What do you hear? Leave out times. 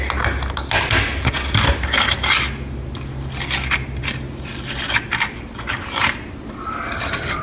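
Lego minifigures and plastic bricks being handled: irregular sharp clicks and taps of plastic on plastic and on a wooden tabletop, with soft rubbing between, the loudest cluster of clicks late on.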